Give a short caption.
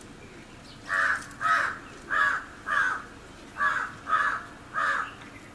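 A crow cawing: nine short, harsh caws, mostly in pairs with brief pauses between them.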